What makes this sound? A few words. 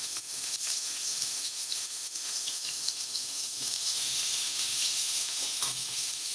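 frying food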